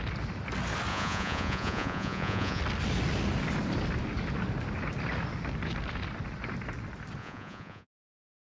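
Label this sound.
building demolition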